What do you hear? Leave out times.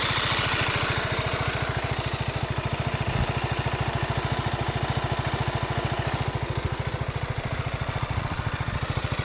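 BMW G 310 R's single-cylinder engine idling steadily.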